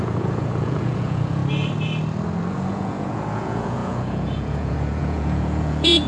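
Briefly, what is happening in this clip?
Motorcycle engine running steadily under the rider as it climbs.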